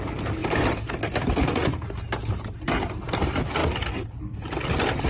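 Hot Wheels cars in plastic blister packs on cardboard cards being rummaged through by hand in a store bin: irregular plastic clacks and card rustling, with a few louder clacks in the middle.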